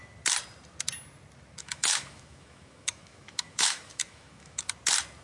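Crosman A4P CO2-powered BB pistol fired single shots in semi-auto: four sharp pops about a second and a half apart, with fainter clicks between them.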